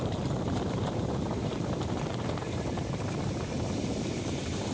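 Steady wind noise on the microphone over the wash of shallow surf running in across sand.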